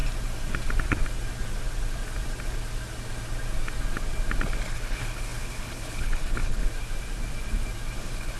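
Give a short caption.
Party boat's engine running steadily, a low drone with a few steady tones over it.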